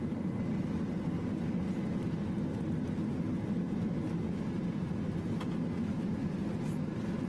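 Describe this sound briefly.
Boeing 737-800's CFM56-7B turbofan engines heard from inside the cabin: a steady hum while lining up.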